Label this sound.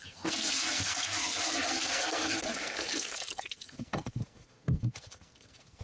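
pouring water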